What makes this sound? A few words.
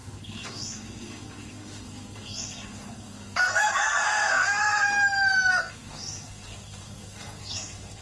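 rooster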